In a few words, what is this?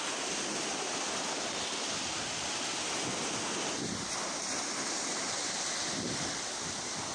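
ocean waves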